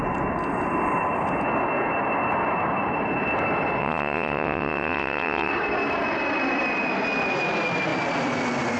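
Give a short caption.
Four jet engines of a Boeing 747 at takeoff thrust as it climbs out directly overhead: loud, steady jet noise with a high engine whine that slowly drops in pitch as the aircraft passes and moves away.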